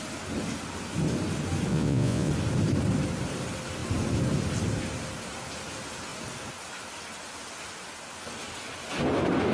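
Steady rain with thunder: a low rolling rumble from about one and a half to four and a half seconds in, then a louder, sharper thunderclap near the end that rumbles on for about a second.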